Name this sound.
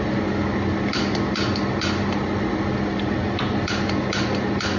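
lighter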